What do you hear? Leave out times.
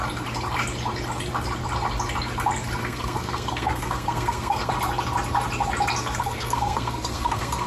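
Soy sauce pouring slowly from its bottle into a glass measuring cup: a faint run of small, irregular drops.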